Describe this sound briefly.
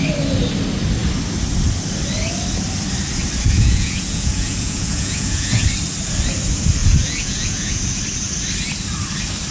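Outdoor park ambience.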